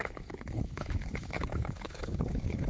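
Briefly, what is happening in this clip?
Nordic skate blades gliding and scraping over frosty new lake ice in irregular strokes, with wind buffeting the microphone.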